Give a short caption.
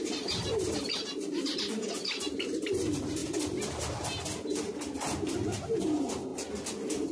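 Pigeons cooing continuously, several calls overlapping in a low wavering drone, with small finch chirps and light clicks over the top.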